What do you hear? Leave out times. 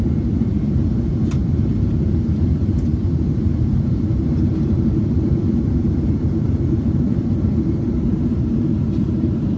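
Steady, low-pitched engine and airflow noise of a Boeing 777-200 airliner on its landing approach, heard inside the passenger cabin.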